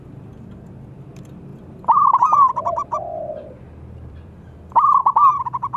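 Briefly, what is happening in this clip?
Zebra dove (perkutut) cooing.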